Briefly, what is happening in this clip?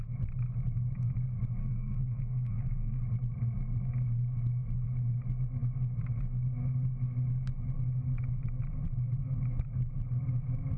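Scott dual-suspension mountain bike's rear tyre rolling along a concrete path: a steady low hum of tyre and riding noise, with occasional short ticks.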